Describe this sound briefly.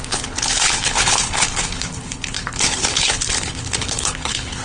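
Foil wrapper of a football card pack being torn open and crinkled in the hands.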